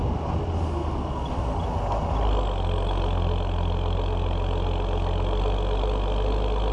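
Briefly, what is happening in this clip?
Deutz-Fahr Agrotron 115 MK3 tractor's 4.8-litre Deutz BF6M 1012 EC six-cylinder turbo diesel (125 hp) running under way, its steady note shifting a little with engine speed.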